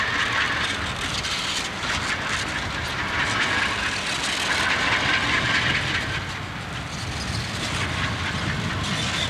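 Diesel-electric locomotives rolling slowly past close by, their engines running with a steady rumble.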